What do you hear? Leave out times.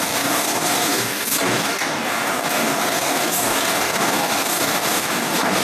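Automatic chain-link fence machine running.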